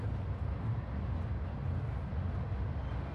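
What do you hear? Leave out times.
Freight cars rolling past with steady wheel-on-rail noise.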